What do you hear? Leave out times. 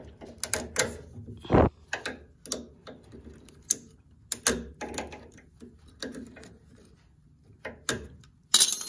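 Hand-work noises as a metal tension clip is fitted over the inner tie rod's rubber boot: scattered clicks, rattles and knocks of metal parts being handled.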